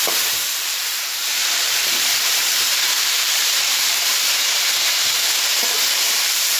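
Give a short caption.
Chunks of lamb sizzling in hot oil in a metal pot over high heat, turned now and then with a spoon that clicks against the pot. The meat is searing while its own water cooks off, on the way to browning.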